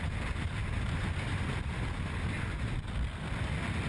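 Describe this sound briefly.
Steady rush of storm wind and heavy seas around a ship ploughing through rough water, with wind buffeting the microphone.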